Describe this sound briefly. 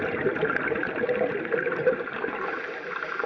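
Scuba divers' breathing heard underwater through the camera: a steady muffled hiss and crackle.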